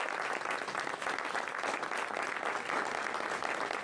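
Audience applause: many people clapping steadily and densely after a short speech of thanks.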